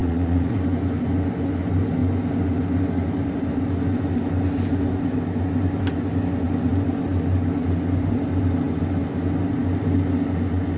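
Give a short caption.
A steady mechanical hum from a running kitchen appliance, with a few faint light ticks as a knife cuts through tomatoes on a chopping board.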